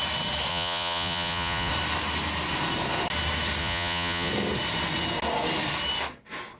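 Cordless drill with a 2.5 mm bit running steadily, pre-drilling pilot holes in wood for screws. It stops about six seconds in, followed by a few short knocks.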